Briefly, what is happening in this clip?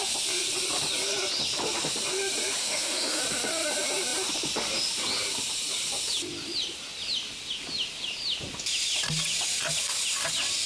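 Steady high hiss of forest insects, its level stepping at several cuts.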